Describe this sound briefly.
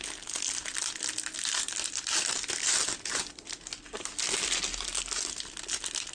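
Foil trading-card pack wrappers crinkled and torn open by hand.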